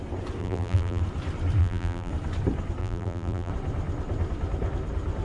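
Honda scooter's small single-cylinder engine idling steadily with a low, uneven rumble.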